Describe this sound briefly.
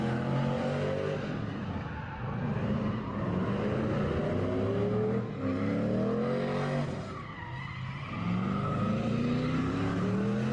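Car engine revving up and down again and again.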